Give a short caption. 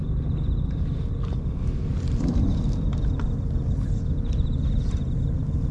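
Wind buffeting an outdoor microphone, a steady low rumble, with a few faint light ticks.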